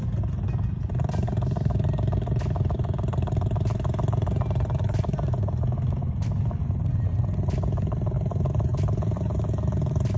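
Quad-bike ATV engines running steadily in a flooded mud pit, a constant low engine drone with faint ticks about every second and a quarter.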